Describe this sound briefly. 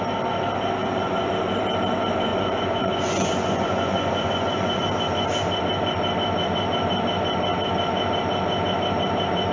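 GBRf Class 66 diesel locomotive, its EMD two-stroke twelve-cylinder engine running as it approaches and passes at the head of a train.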